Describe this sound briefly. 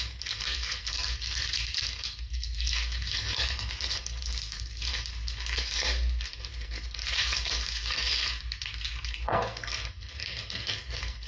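Clear plastic wrapping crinkling as soap bars are unwrapped and handled.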